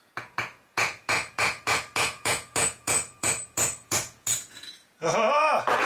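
A small hammer gently tapping a steel 8 mm bolt threaded into a broken .303 British case neck stuck inside a full-length sizing die, to drive the brass remnant out. There are about fifteen light, evenly spaced metallic taps, roughly three a second, each with a brief ring. The taps stop a little before a man's "Aha!" near the end.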